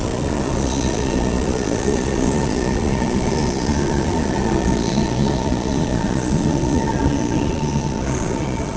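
SMRT Kawasaki C151 metro train pulling into the station past the platform screen doors: a steady rumble with a thin, steady whine and scattered brief high squeals from the wheels.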